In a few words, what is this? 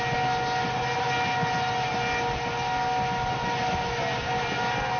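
train horn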